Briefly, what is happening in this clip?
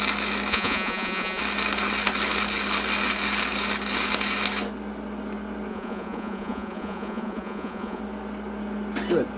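Wire-feed welder arc.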